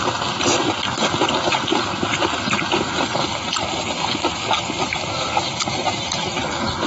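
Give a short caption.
Pork belly sizzling faintly on a cast-iron cauldron-lid griddle: a low steady hiss with scattered sharp pops and clicks.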